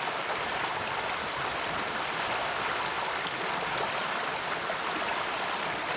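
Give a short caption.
Shallow rocky stream spilling over a low cascade of stones into a pool: a steady, even splashing of running water.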